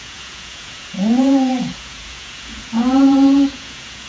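Basset hound whining in two drawn-out moans: the first rises and then falls in pitch, the second is held at a steady pitch.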